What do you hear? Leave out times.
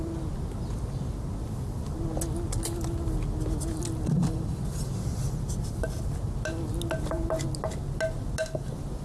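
Eating with a wooden spoon from a ceramic bowl: many sharp clicks and scrapes of spoon on bowl, over an insect buzzing on and off.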